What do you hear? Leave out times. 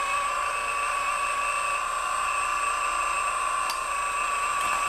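Radio-controlled model Komatsu hydraulic excavator whining steadily as its pump drives the boom, arm and bucket while digging, the pitch wavering slightly as it works.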